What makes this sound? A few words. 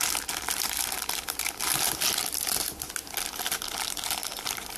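plastic bag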